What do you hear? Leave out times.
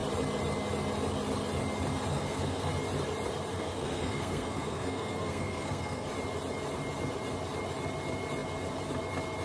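KitchenAid stand mixer running on high, driving a shaved-ice attachment whose blade shaves a frozen ice puck into snow. There is a steady rasping grind over the motor's hum.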